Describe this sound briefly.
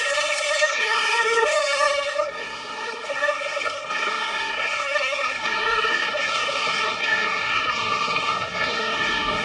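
German two-tone fire-engine siren (Martinshorn) sounding.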